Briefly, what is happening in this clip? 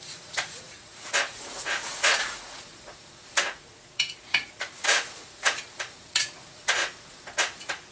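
Hand tools clicking and clinking on metal as the reed cage and carburetor adapter are bolted onto a Yamaha Blaster two-stroke cylinder.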